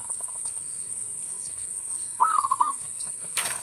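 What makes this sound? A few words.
zebra dove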